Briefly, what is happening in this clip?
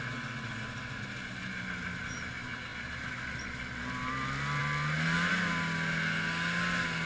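A 1980 Arctic Cat Panther 440 snowmobile's fan-cooled two-stroke twin running under way, heard from the rider's seat.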